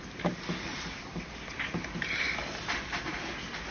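Footsteps of a person walking across a hall floor: irregular soft knocks, a couple a second, over a low steady rumble of room noise.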